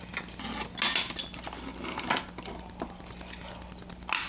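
Chopsticks and food clicking against a plate: several sharp, separate clinks, the loudest near the end.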